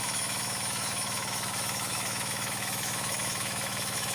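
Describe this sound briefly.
Kubota walking tractor's (kuliglig) single-cylinder diesel engine running steadily as it pulls a toothed harrow over plowed soil, growing gradually louder as it comes closer.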